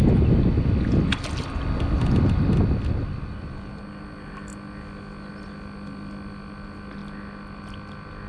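Wind rumbling on the microphone for about the first three seconds, then dropping to a much quieter steady background with a faint low hum and a few small clicks.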